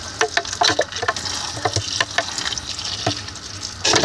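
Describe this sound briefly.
Water from a watering can sprinkling onto potted cacti, with irregular pattering as drops and streams hit the soil and the plastic and terracotta pots.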